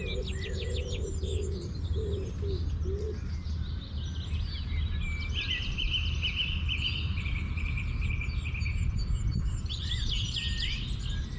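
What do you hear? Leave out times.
Several songbirds singing, with overlapping chirps and rapid trills throughout, over a steady low rumble.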